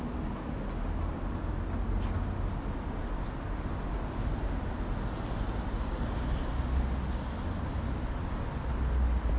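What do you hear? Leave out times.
City street traffic noise: a steady wash of passing vehicles with a low rumble that swells and fades several times.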